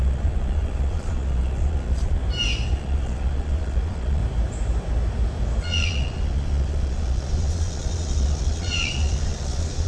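A bird calling four times, one short call about every three seconds, over a steady low rumble.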